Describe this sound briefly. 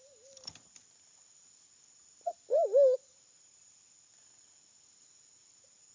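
Sulawesi black pigeon (Turacoena manadensis) calling in low hooting notes.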